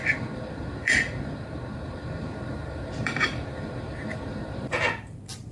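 Metal knife clinking and tapping against a plate while cutting through a soft baked cake: a handful of sharp clinks, the loudest about a second in, and a short scrape near the end.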